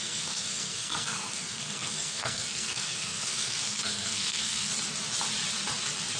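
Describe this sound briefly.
Strips of bottle gourd sizzling steadily in hot oil in a pan while being stir-fried with a wooden spatula, with scattered light clicks of the spatula against the pan.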